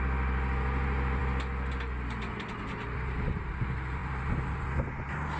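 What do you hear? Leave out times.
SEM 656D wheel loader's diesel engine running under load.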